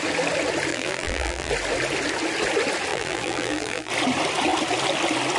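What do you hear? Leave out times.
Water running in a steady, continuous flow.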